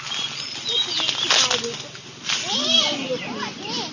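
Voices talking at a distance, too indistinct for words, with a single sharp snap or click about one and a half seconds in.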